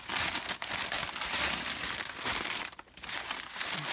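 Brown packing paper crumpling and rustling as it is handled by hand, with a short break about three seconds in.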